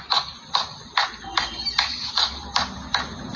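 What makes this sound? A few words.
handclaps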